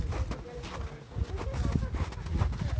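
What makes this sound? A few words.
footsteps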